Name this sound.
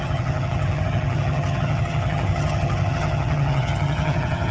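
tractor engine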